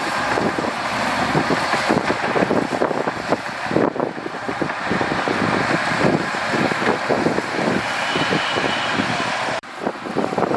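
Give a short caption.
Shantui DH17 C2 crawler bulldozer pushing soil: its diesel engine running under load, with a dense, steady clatter of the steel tracks.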